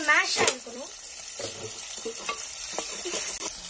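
Shallots, tomatoes and green chillies sizzling in hot oil in a clay pot. A wooden spoon stirring them gives a few light knocks against the pot.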